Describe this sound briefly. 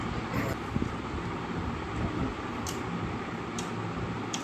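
Steady background hum, with a few soft clicks as fingers mix rice on a plate.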